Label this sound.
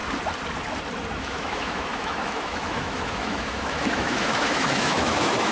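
ocean waves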